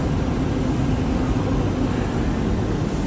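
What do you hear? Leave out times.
Steady rushing noise of churning lock water and wind at a ship's bow.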